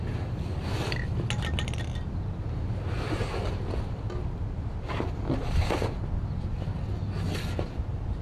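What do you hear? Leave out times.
Aerosol spray-paint can spraying in many short hisses, with scraping and rubbing as the mower deck is turned and handled.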